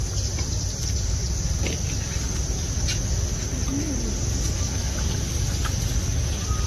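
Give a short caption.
Outdoor ambience: a steady high insect drone over a low rumble, with scattered rustles and light clicks as macaques move through leaf litter, and a few faint animal calls.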